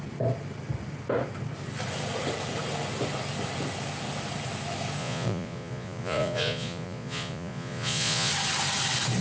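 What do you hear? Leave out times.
Kitchen tap running into a stainless steel saucepan to top up water that has been boiling off: two runs of water.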